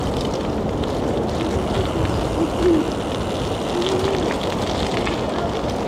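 Pigeons cooing a few times in short low, wavering phrases over faint outdoor ambience.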